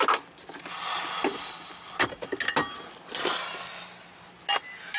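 Metal battery hold-down bracket clinking and knocking against the battery and surrounding metal as it is worked free and lifted out: a string of sharp clicks and knocks with rustling handling between.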